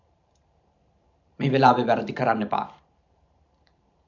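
A man speaking one short phrase in Sinhala, starting about one and a half seconds in. Dead silence either side of it.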